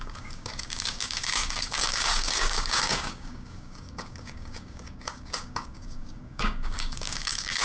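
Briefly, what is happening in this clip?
Hockey card blaster boxes and foil card packs being torn open by hand: bursts of cardboard and wrapper tearing and crinkling, with small clicks and rustles as cards are handled between them.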